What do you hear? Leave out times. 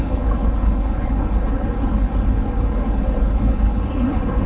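Steady rumble of road traffic on a city street, engines running close by.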